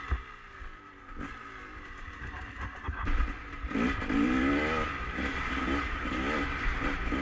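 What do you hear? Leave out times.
Enduro motorcycle engine revving up and down as it is ridden over a snowy, muddy track, heard from a helmet-mounted camera.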